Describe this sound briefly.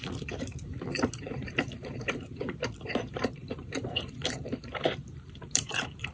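A person biting and chewing a spice-crusted, oven-roasted chicken drumstick: continuous wet chewing with many small crunches and clicks.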